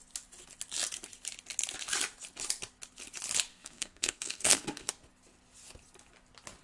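Foil wrapper of a baseball-card pack being torn open and crinkled by hand: a run of crackling that is loudest about four and a half seconds in, then dies down to a few light crinkles.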